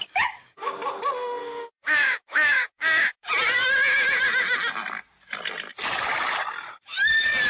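The end of a coyote howl sliding down in pitch at the very start, then a horse neighing over and over: three short calls about one and a half seconds in, a long quavering whinny, and two more whinnies near the end.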